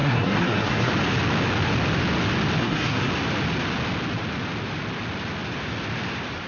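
Demolition explosion of the U-boat pens, set off with nearly 70,000 pounds of German bombs: a long, heavy roar that is loudest at first and slowly dies away over several seconds.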